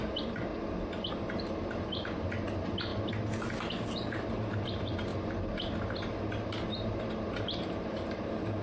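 Four-day-old ducklings and chicks peeping faintly. The peeps are short and high, scattered a couple or more a second, with a few light clicks among them.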